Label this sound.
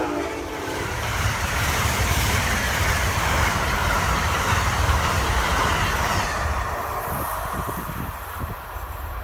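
train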